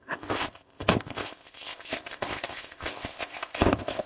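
The plastic wrap of a sealed Upper Deck Series 1 hockey card box being torn open, crinkling and tearing in quick irregular bursts, with the cardboard box scraping and rustling under the hands.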